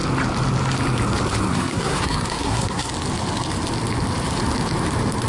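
Trout fillet frying in a pan on a camp stove: a steady sizzle with faint scattered ticks.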